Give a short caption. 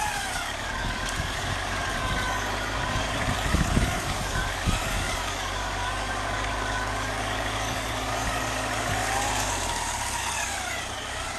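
Hyundai Galloper SUV's engine running at low revs as it crawls through deep snow, its note stepping up and down with the throttle.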